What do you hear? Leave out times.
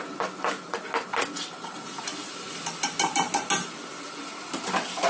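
A knife taps and scrapes against a cutting board and the rim of a pan as chopped onion is pushed into it.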